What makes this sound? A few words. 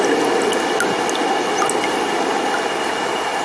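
water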